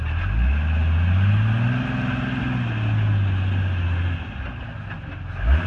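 Jeep Wrangler's engine under load crawling over rocks: it revs up, holds, eases back to a steady pull, then gets a sharp burst of throttle near the end.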